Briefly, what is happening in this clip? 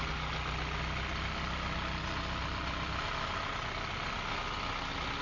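2014 Isuzu NPR HD truck engine idling steadily, heard with the cab tilted forward so the engine is open to the air.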